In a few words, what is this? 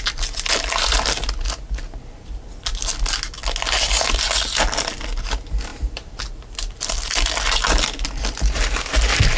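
foil wrapper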